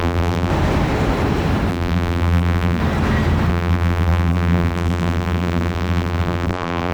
Luzhou Dist., New Taipei City, Taiwan - under the Viaduct
under the Viaduct
Rode NT4+Zoom H4n